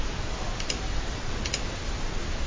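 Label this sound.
computer mouse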